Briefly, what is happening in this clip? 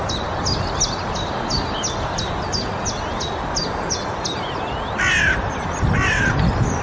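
Wild birds calling over a steady rushing background with some low bumps.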